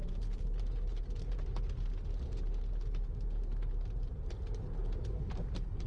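Cabin sound of a Tesla Model 3 on a wet highway: a steady low rumble of tyres on the rain-soaked road, with many sharp ticks of raindrops hitting the glass.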